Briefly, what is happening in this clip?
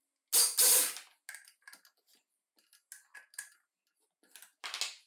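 A chuck key ratchets and clicks against the toothed drill chuck as it is tightened.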